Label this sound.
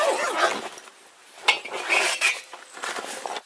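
pan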